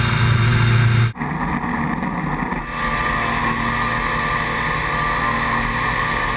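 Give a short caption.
Electric motor and propeller of a battery-powered unmanned aircraft, heard close up from a camera mounted on the plane, running with a steady low drone.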